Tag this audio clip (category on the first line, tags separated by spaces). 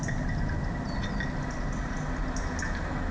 Soundscapes > Nature
weather-data raspberry-pi natural-soundscape sound-installation phenological-recording nature data-to-sound modified-soundscape field-recording Dendrophone soundscape artistic-intervention alice-holt-forest